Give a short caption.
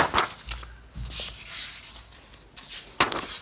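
Pages of a paper textbook being turned and rustled by hand, with several sharp clicks and taps among the rustling.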